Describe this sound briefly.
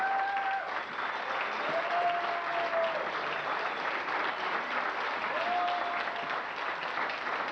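Audience applauding steadily, with three short held tones standing out above the clapping.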